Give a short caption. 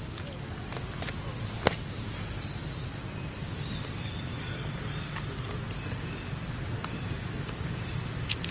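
Insects chirring in a steady, high-pitched drone, with a few sharp clicks.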